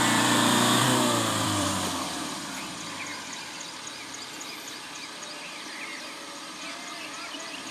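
Tata Safari Storme 4x4's 2.2-litre Varicor diesel engine pulling the SUV over a rutted mud track. It runs loud for about two seconds, then the revs fall and it carries on at a quieter, steady crawl.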